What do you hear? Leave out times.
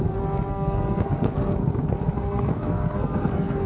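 Yamaha R6's inline-four engine running at high revs under racing load.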